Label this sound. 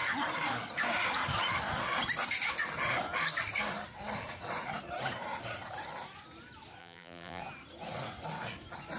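animals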